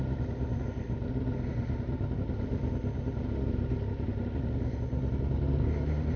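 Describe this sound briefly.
Motorcycle engine running as the bike rides along, heard from the rider's seat with road and wind noise.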